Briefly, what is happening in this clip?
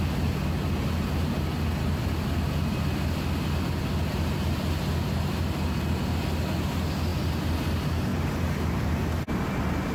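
A ferry's engine running steadily with a low hum, under the rush of wind and the churning water of the wake.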